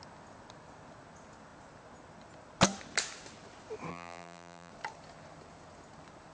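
A bow shot: a sharp crack as the bowstring is released, then a second smack about half a second later as the arrow strikes the doe. Fainter knocks follow as the deer bolts.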